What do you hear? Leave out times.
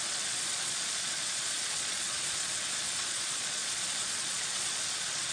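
Bite-sized chicken breast pieces sizzling steadily in vegetable oil in a nonstick frying pan, searing on their first side.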